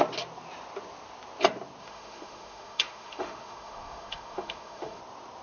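Irregular sharp clicks and knocks from hands-on work at the tractor, about half a dozen in all, the loudest about one and a half seconds in.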